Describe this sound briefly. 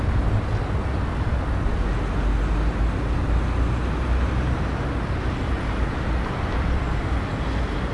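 Outdoor city ambience: a steady low rumble of road traffic, swelling a couple of times as vehicles pass.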